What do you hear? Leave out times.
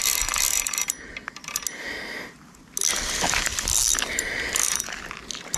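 Spinning reel being cranked in spurts with pauses while a hooked striped bass is reeled in toward the bank.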